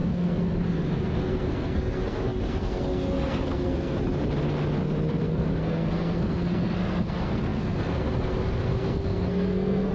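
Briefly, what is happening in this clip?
Honda CB1000R's inline-four engine running through a Yoshimura R77 full-system exhaust, heard from the rider's seat under way. The revs rise and fall slowly several times through the bends, over a steady rush of wind and road noise.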